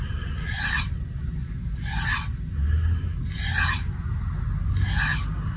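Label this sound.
sharpening stone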